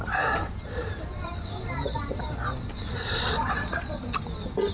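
Chickens clucking, mixed with the soft sounds of someone eating rice and curry by hand, with a short louder sound just after the start.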